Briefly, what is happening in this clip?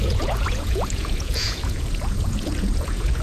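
Shallow water sloshing and splashing as people wade through it, in irregular clusters of splashes over a low, steady rumble.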